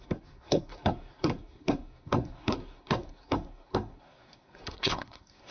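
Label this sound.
hammer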